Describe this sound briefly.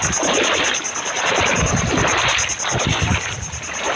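Footsteps wading through shallow water and soft mud.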